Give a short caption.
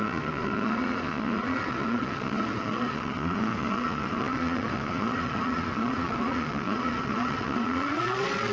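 Snowmobile engine running under throttle while riding over snow, its revs rising and falling constantly.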